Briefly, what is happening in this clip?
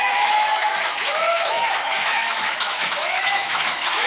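Church congregation clapping and calling out in praise: steady applause with several short shouted calls over it.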